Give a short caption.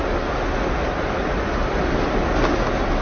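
Steady low rumble of a Tesla electric car rolling slowly over a snow-covered road, heard from inside the cabin.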